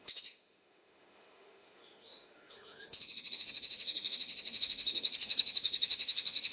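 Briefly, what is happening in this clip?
Songbird recording of a crested jay (cililin) and a canary.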